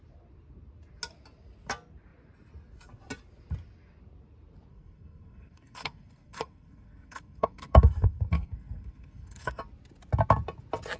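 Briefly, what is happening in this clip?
Knife cutting and peeling raw pumpkin.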